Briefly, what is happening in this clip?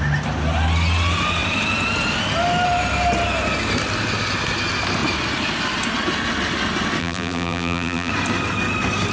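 Electric drive motors of a battery-powered ride-on toy pickup truck whining.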